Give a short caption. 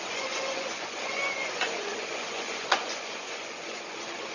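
Steady background noise with a few sharp clicks.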